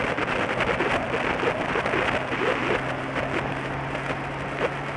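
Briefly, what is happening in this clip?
Wind rushing and buffeting over the microphone of a motorcycle's onboard camera at road speed.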